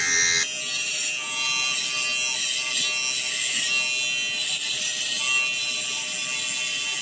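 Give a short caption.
Enchen Boost cordless hair clipper buzzing steadily as it trims neck stubble.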